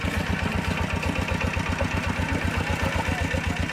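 A small engine running steadily with an even, rapid chugging.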